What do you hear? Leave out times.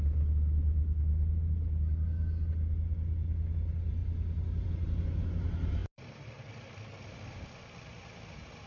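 A heavy truck's diesel engine idling with a steady low rumble. After a sudden cut it goes quieter.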